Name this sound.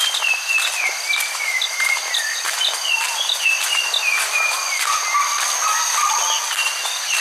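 crickets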